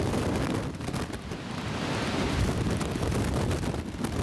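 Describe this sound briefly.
Hurricane wind gusting and rain driving down, with heavy wind buffeting on the microphone that rises and falls from gust to gust.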